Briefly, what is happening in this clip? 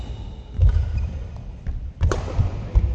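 Badminton rally.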